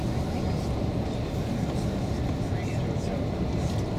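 Steady low rumble of a shuttle bus on the move, engine and tyres on the road, heard from inside the passenger cabin.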